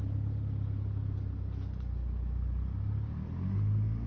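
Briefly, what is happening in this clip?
Four-wheel-drive vehicle's engine pulling at low speed on an off-road track.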